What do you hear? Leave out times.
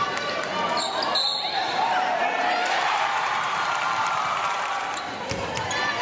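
Basketball game sound in a gymnasium: a ball bouncing on the hardwood court amid indistinct calls and chatter from players and spectators.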